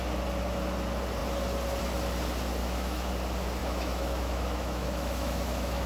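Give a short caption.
A fishing trawler's engine and machinery running steadily: a deep, constant drone with a steady hum over it.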